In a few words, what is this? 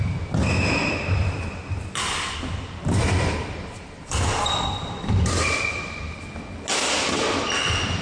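badminton racket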